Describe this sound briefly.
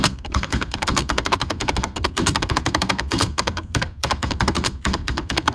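Computer keyboard typing: rapid key clicks in quick runs, with a few short pauses.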